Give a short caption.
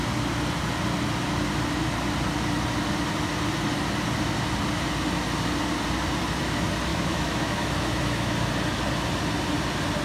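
Sino Star S9 touchless car wash machine running over a car: a steady rushing noise with a faint low hum underneath.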